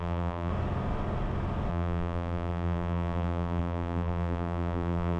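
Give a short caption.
Mitsubishi Challenger four-wheel drive running steadily as it is driven up a dirt trail, heard close to the front of the vehicle with road and wind noise over the engine hum.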